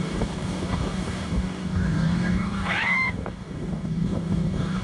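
Pontoon boat under way, its motor running with a steady hum while wind buffets the microphone and water rushes past the hull. About three seconds in, a person gives a short high yell that rises sharply in pitch.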